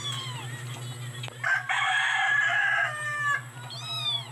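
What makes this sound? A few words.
rooster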